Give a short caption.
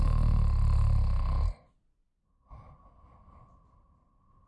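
A person snoring in a steady sleep rhythm.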